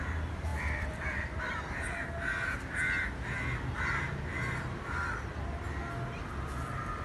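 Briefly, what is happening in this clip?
Crows cawing over and over, many short harsh calls in quick runs.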